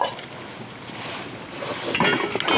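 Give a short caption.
Irregular metallic clicks and clunks of a GM HEI distributor being wiggled and turned by hand as it is lowered into a small-block Chevy, trying to engage the oil pump drive.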